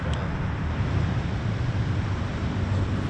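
Steady low rumble of road traffic, with no single vehicle standing out.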